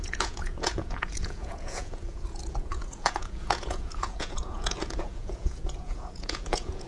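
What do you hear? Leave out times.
Close-up crunching of frozen ice bars coated in matcha powder, bitten and chewed, as a dense, continuous run of crisp cracks and crunches.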